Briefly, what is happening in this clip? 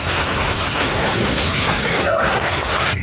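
Outdoor ambience around a macaque troop: many short, high chirps and squeaks repeat throughout, with a few rising calls and rustling among them.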